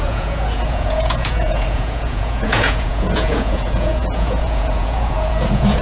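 A steady low electrical hum with a few light clicks and taps, one about one and a half seconds in, one near three seconds and one at the very end.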